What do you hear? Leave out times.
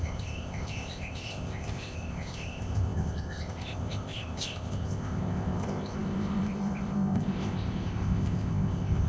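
Birds chirping in short scattered calls over a steady low hum of background noise.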